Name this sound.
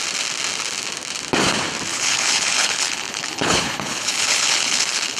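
firework cake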